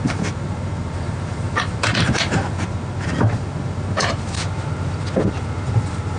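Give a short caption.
Scattered light clicks and knocks of wooden discs and a threaded steel rod being handled in a wooden jig, with a nut on the rod being tightened with a metal wrench.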